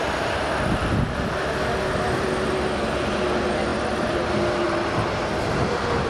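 Steady running noise of a moving electric train heard from inside the coach, with a faint hum of held motor tones and a single low thump about a second in.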